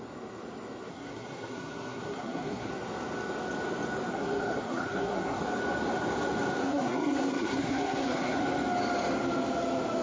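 Seibu 2000 series electric multiple-unit train approaching and passing close by, its running noise growing steadily louder. A whine runs through it and slowly drops in pitch toward the end.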